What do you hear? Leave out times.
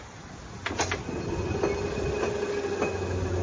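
Railroad crossing gate mechanism raising its gate arm.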